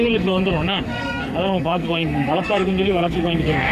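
People talking, with a goat bleating among the voices.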